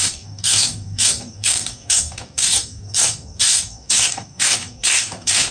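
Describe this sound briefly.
Hand ratchet wrench clicking while it backs out the bolts of the M157 engine's camshaft position sensors.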